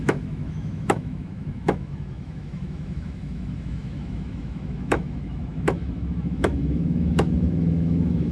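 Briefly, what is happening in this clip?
A large knife chopping into a green coconut: about nine sharp strikes in three bursts.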